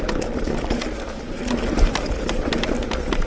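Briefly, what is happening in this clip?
Mountain bike riding over a rough dirt trail: a steady rush of tyre noise with frequent clatter and rattles from the bike as it goes over bumps.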